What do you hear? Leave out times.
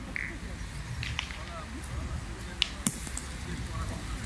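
Steel pétanque boules striking gravel and knocking against one another: a handful of sharp clacks.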